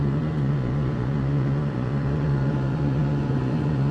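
A steady low hum, one unchanging tone with a faint hiss above it.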